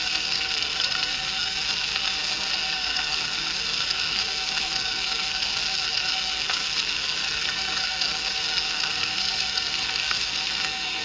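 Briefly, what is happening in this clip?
Maxtor 8051A 41 MB 3.5-inch IDE hard drive seeking rapidly and continuously, its head actuator chattering over a steady whine from the spinning platters, whose bearings are poor on this unit.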